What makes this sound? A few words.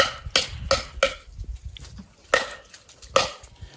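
cup on ice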